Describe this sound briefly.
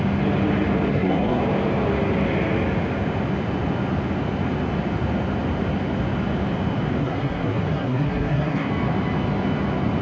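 W7 series Shinkansen standing at the platform with its onboard equipment running: a steady whirring hum.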